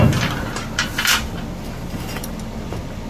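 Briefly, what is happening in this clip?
Metal clinks and knocks from a hand tool on the nuts of a riding mower's friction-disc hub as they are tightened down.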